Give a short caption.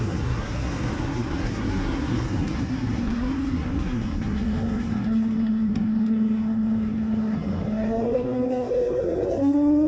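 BMW S1000RR inline-four sportbike engine at track speed.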